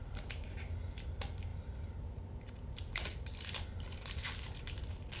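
Wrapper of a small skincare packet crinkling and crackling as it is handled and opened by hand. It comes in scattered sharp clicks that grow thicker in the second half.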